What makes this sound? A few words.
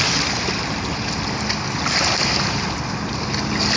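waves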